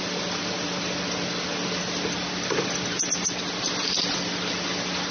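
Thin, high-pitched peeping of a chick hatching from its egg. A quick run of faint cheeps comes first, then a few louder, sharper peeps between about two and a half and four seconds in, over a faint steady low hum.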